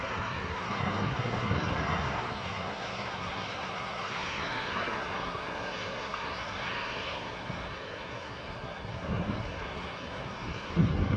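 Aircraft engines at an airport, a steady rushing noise that swells and then eases off. A louder low rumble comes in sharply near the end.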